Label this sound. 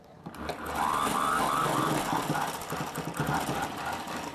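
sewing machine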